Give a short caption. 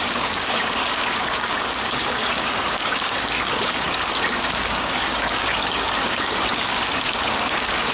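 Small brook babbling over a rock slab: a steady wash of running water with fine trickling and bubbling.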